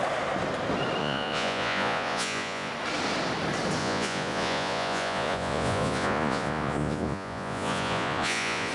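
Inline skate wheels rolling steadily on a smooth concrete floor, with a few sharp clacks as a skater jumps onto a rail, grinds it and lands, about two and four seconds in, and another clack near the end.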